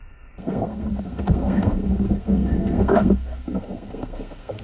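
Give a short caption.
Underwater noise picked up through an action-camera housing.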